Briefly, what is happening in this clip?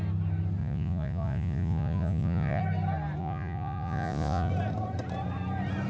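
Several compact demolition-derby cars' engines running at steady revs, a constant low drone with no clear impacts, under crowd chatter.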